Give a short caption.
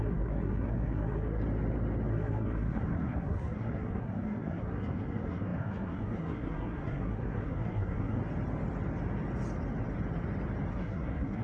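Steady road noise of a car driving at speed, heard from inside the cabin: a low rumble of tyres and engine.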